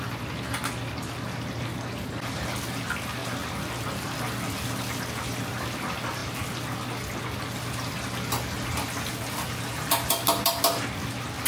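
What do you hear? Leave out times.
Karaage chicken pieces frying in a deep fryer, the oil sizzling steadily over a low hum. Several clusters of sharp metallic clicks as steel tongs knock against the fryer and its basket.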